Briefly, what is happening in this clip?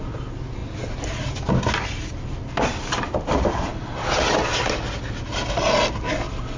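Stiff cardstock map sheets and a cardboard game box being handled: sliding and rubbing, with a few sharp knocks as the sheets and box are moved.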